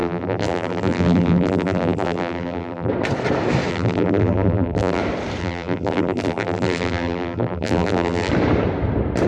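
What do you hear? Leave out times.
Many fireworks and firecrackers going off at once across a city.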